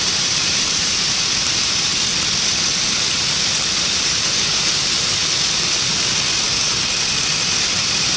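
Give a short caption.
Woodland Mills manual bandsaw mill sawing a wide board from a black walnut log: the mill's gas engine running steadily under load, with the band blade's hiss through the wood.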